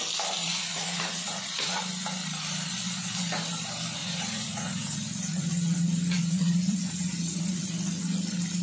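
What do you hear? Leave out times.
Tomato, onion and chillies frying in oil in a kadai.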